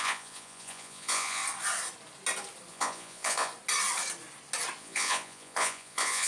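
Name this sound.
spatula stirring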